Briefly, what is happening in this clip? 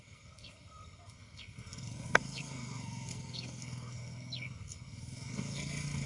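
Sheep grazing in a pasture, with small crisp clicks of grass being cropped and chewed over a low outdoor background.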